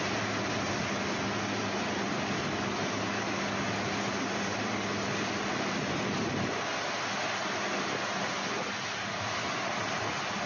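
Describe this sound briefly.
Steady jet aircraft noise on an airport apron.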